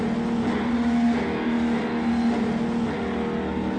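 Live rock concert sound: a held, distorted electric guitar note over dense stage and crowd noise.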